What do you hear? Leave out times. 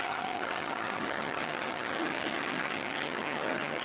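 Arena audience applauding steadily.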